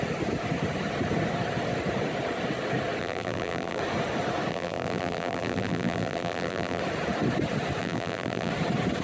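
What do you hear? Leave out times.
Atlantic surf breaking and washing up a sandy beach in a steady rush.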